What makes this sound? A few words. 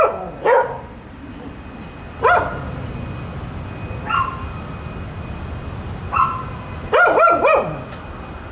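dog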